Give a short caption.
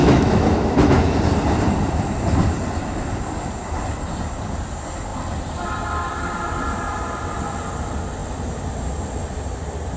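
JR East 251 series Super View Odoriko electric train running through a station: a loud rumble with rapid clickety-clack of wheels over rail joints and a steady hum.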